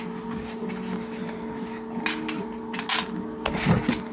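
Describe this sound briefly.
Irregular clicks and knocks of hard 3D-printed plastic parts being handled and small machine screws being driven with a precision screwdriver.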